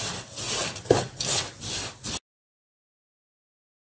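Wooden spatula scraping and stirring grated coconut and spices as they dry-roast in a nonstick pan, in quick repeated strokes. About halfway through, the sound cuts off abruptly to dead silence.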